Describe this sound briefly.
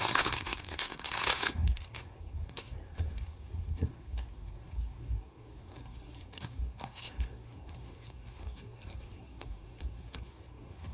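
Cardboard hanger box torn open and the plastic wrap torn and crinkled off a stack of trading cards, in repeated noisy bursts.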